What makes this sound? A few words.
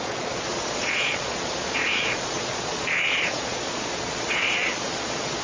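wind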